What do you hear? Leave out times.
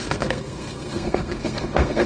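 Pages of a large book being turned and handled: paper rustling and sliding.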